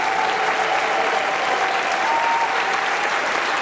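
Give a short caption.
Theatre audience applauding steadily, a dense clapping that holds without a break, with a few voices calling out over it.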